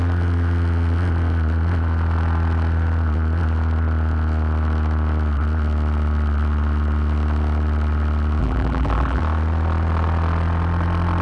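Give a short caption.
Vintage lightweight racing motorcycle engine heard from its own onboard camera, held at high revs down the straight.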